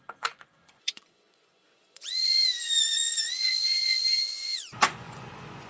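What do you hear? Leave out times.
Ryobi drill press motor running with a wood-boring bit in the block.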